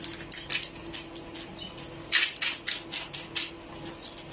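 Baking paper on a metal baking tray crinkling and rustling in quick crackles as fingertips press and stretch soft dough into flat rounds, with a faint steady hum underneath.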